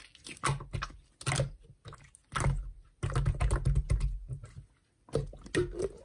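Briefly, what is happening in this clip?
Hands squishing, poking and stretching a glossy green slime, making a constant run of sticky clicks, crackles and small pops. Every so often a low rumble comes with the clicks, where the slime is pressed down hard.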